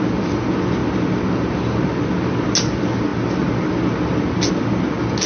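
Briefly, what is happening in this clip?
Steady hum of room ventilation.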